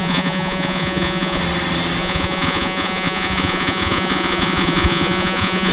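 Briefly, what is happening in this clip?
iRobot Roomba robot vacuum running across a laminate floor: a steady whirring hum of its motors and brushes.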